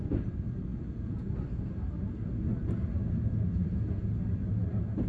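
Seoul subway Line 1 electric train running along the track, heard from inside the carriage: a steady, loud, low rumble of wheels and running gear.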